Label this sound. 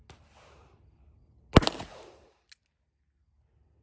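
revolver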